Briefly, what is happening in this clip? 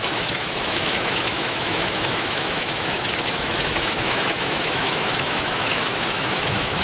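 Heavy rain mixed with hail pelting down on a street and pavement: a steady, dense hiss of drops and small hailstones striking hard surfaces, unchanging throughout.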